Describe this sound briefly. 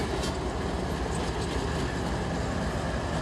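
Diesel freight locomotives passing close by, their engines running with a steady low drone and their steel wheels rolling on the rails.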